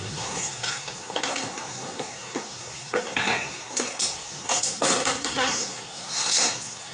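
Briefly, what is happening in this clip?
Metal kitchen utensils and pots clinking and knocking: about a dozen light, irregular strikes.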